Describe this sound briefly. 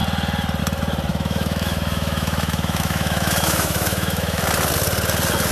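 Walk-behind cultivator's small engine running steadily while its brush-cutter-type attachment cuts through standing corn stalks.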